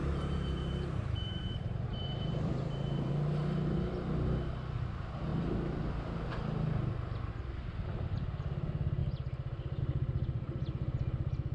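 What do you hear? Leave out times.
Motor scooter's small engine running steadily at low speed, a low rumble throughout as it rides along town streets.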